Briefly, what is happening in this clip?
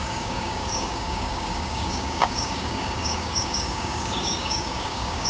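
Honey bees from an opened winter cluster giving a faint, steady hum.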